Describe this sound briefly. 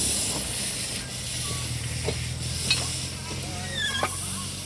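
Small narrow-gauge steam locomotive.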